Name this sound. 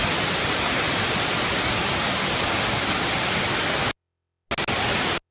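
stream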